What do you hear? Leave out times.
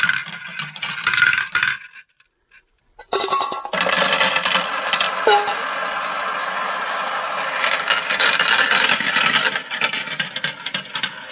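Glass marbles rolling and clattering down a plastic marble run, rattling through the tracks and clinking as they drop into the catch tray.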